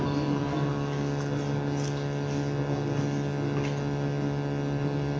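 Steady electrical mains hum, with a few faint clicks.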